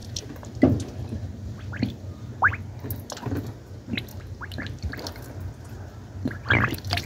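Antifreeze dripping and bubbling from the open bleed port on a Land Rover Discovery 2's coolant hose, as irregular faint drips and small bubble pops: air is still being purged from the cooling system.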